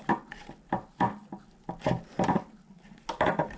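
Irregular clicks, taps and rubbing of a hydraulic brake hose being pushed down through a carbon fork steerer, with the fork handled in the hands.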